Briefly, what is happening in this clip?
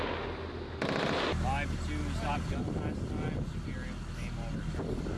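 Diesel engines of military vehicles, an eight-wheeled Stryker and a Humvee, running as they drive past.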